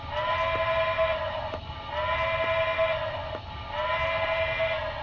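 Steam whistle from the Paragon3 sound decoder in a Broadway Limited HO-scale 2-8-0 Consolidation, played through the model's speaker: three blasts, each a little over a second long, with short gaps between them.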